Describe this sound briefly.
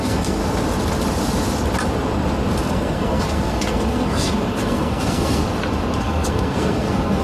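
Steady low rumble of a Shinkansen train heard from inside the passenger car as it pulls out of the station and runs on, with a few sharp clicks.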